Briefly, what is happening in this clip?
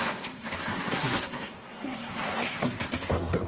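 Automatic Doypack pouch filling and capping machine running: a steady motor hum under repeated sharp clacks of its moving parts and bursts of hissing, typical of pneumatic cylinders firing and venting air.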